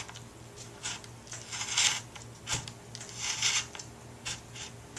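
Razor knife slicing and scraping through woven fiberglass cloth wetted with still-green, part-cured epoxy, trimming the overhang along the edge. It comes as a string of short scratchy cuts, the longest about one and a half seconds in and again around three and a half seconds in, over a faint steady hum.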